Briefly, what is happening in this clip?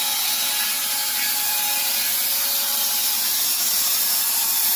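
Wood-Mizer LT15 electric band sawmill cutting through a log: a steady hiss and rasp of the band blade in the wood over the hum of the motor.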